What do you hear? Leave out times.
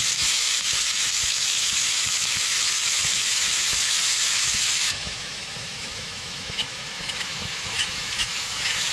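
Minced meat sizzling loudly in hot oil in a cast-iron skillet, starting the moment it goes into the pan.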